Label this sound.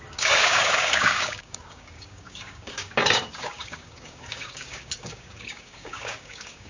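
water pouring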